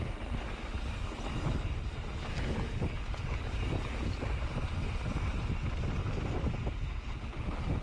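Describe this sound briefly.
Wind buffeting the camera microphone while a Santa Cruz Hightower LT mountain bike rattles over a dirt trail, with frequent irregular knocks as the tyres and frame hit bumps.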